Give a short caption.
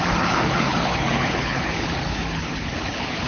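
Road traffic at a city intersection: cars running and passing.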